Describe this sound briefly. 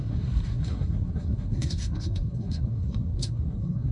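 Small clicks and light metallic rattles of a fishing jig and its hooks being handled, a few at a time, over a steady low rumble.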